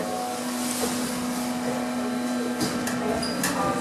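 Lift car travelling in its shaft, heard from on top of the car: a steady hum with rushing noise, and a few sharp clicks about three seconds in.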